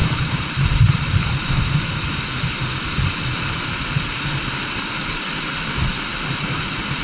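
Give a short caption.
A brook's water running steadily, with wind buffeting the microphone in a low, uneven rumble.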